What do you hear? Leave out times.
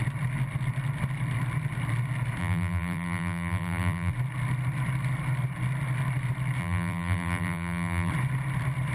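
Steady road and tyre noise from a moving bicycle, picked up close to the wheel by a camera on the quick-release skewer mount. A strong low hum runs throughout.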